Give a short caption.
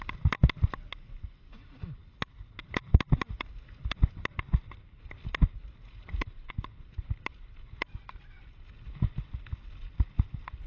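Santa Cruz Nomad mk2 full-suspension mountain bike clattering down a rough dirt and rock trail. Frequent irregular sharp knocks and rattles from the bike over bumps, over a steady rush of wind and tyre noise.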